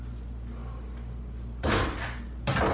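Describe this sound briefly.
A basketball shot at a high wall-mounted hoop, banging against the backboard and rim and bouncing on a hard floor.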